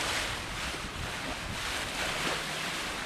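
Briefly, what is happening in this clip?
Wind buffeting the microphone over the rushing and splashing of a sailing yacht's bow wave along the hull under sail.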